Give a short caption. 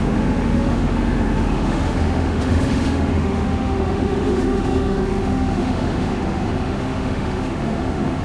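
Interior running noise of an Isuzu Erga city bus under way: a steady low rumble of the diesel engine and road noise, with a drivetrain note that rises and falls as the bus changes speed.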